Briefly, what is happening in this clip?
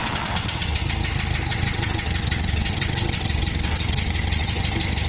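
1965 VW Beetle's 1200cc 40 hp air-cooled flat-four running with a rhythmic knock that sounds like a rod knock.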